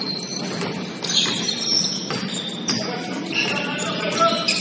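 Basketball game sounds: sneakers squeaking on the court floor in short high chirps, with the ball bouncing and players calling out.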